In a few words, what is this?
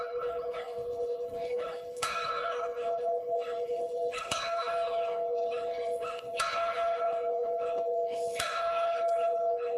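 bell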